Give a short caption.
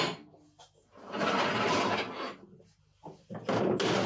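A plywood workbench drawer sliding open and shut, with hard plastic tool cases knocking and clattering as they are handled inside it.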